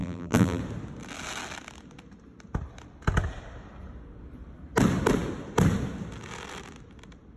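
Aerial fireworks going off: about six sharp bangs, one weaker than the rest, each trailing off in a rolling echo.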